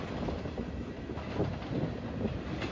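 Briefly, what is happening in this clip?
Long string of freight tank cars rolling steadily past, the steel wheels clacking rhythmically over the rail joints under a continuous rumble.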